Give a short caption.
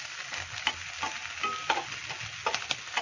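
Slices of ham sizzling in a nonstick frying pan, with frequent sharp clicks and scrapes of tongs turning the pieces against the pan.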